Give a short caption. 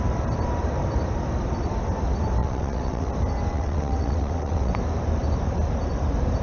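A steady low rumble.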